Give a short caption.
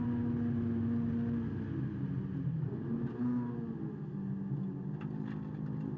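Honda S2000's inline-four engine heard from inside the cabin at racing speed, revving hard through the gears.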